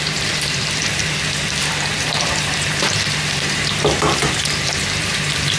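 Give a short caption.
Beef sucuk slices and eggs sizzling in butter in a frying pan, a steady hiss.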